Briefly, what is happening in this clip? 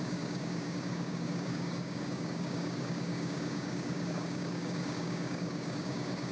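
A Boeing B-17G Flying Fortress's Wright R-1820 Cyclone nine-cylinder radial engines running steadily during a ground warm-up, propellers turning. It is a loud, even drone with a deep hum and no change in speed.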